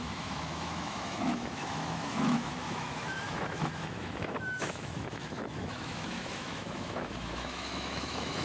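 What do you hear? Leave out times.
Heavy diesel trucks passing on a road, their engines running with a note that rises and falls.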